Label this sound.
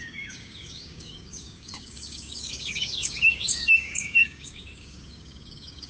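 diesel engine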